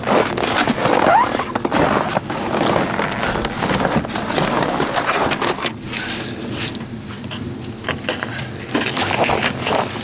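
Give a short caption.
A sheet of cardboard being handled and pressed against a wooden window frame: scraping and rustling, broken by many sharp knocks and clicks.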